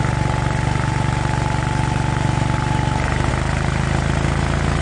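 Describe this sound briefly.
Cub Cadet garden tractor engine running steadily under throttle as the tractor is driven.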